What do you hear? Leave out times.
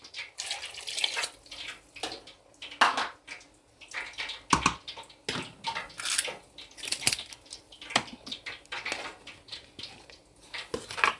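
Rice in stock being stirred with a wooden spoon in a stainless steel pot: liquid sloshing and dripping, with irregular knocks and clicks of the spoon and pot.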